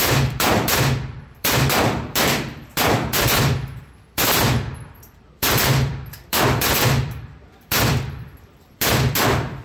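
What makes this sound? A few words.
rifle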